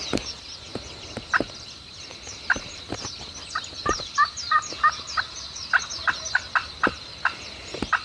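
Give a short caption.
Wild turkey hen calling from a hunter's turkey calls.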